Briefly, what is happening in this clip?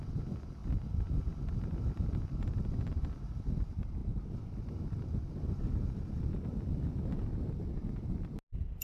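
Wind buffeting the microphone over the rumble of a motorcycle riding along the road.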